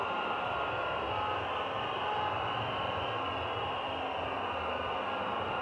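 A steady, even background noise with no distinct events, starting after a brief sharp drop in level at a cut.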